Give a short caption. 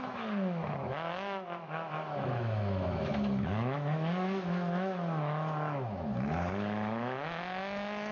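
Renault Clio rally car engine revving hard through a corner, its pitch climbing and dropping several times as the throttle is lifted and reapplied.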